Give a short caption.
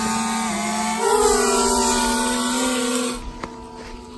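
Quadcopter drone's propellers humming.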